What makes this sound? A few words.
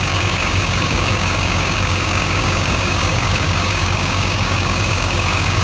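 diesel engine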